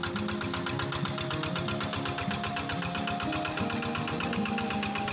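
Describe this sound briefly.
Single-cylinder diesel engine of a two-wheel hand tractor running steadily with a rapid knocking beat as it pulls a cage-wheeled harrow through flooded paddy mud.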